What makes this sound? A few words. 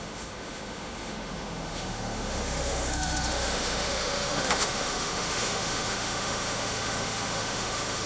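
traffic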